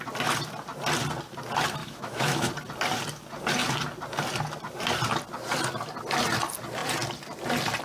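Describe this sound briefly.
Brastemp BWK15 15 kg top-load washing machine agitating.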